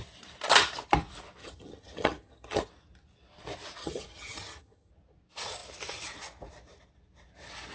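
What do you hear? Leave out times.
Cardstock being cut and handled for journal tabs.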